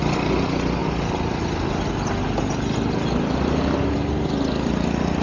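Motorcycle engine running steadily at cruising speed, a low even hum under a constant rush of wind and road noise.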